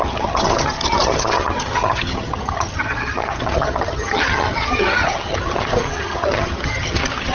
cologne, ehrenfeld, wißmannstr, playground
soundmap d: social ambiences/ listen to the people - in & outdoor nearfield recordings
19 June 2009